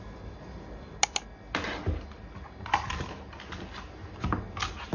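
Desk items being picked up and set down while the desk is cleared. Two sharp clicks come about a second in, followed by a run of light knocks, clatters and rustles.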